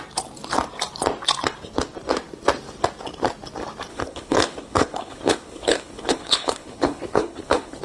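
A person chewing a mouthful of spicy braised pork rib close to the microphone: a steady run of short, wet, crunching clicks, about two or three a second.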